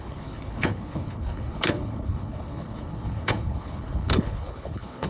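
Five sharp clicks and knocks as a Lotus sports car's boot panel is unlatched and handled, over a steady low background rumble.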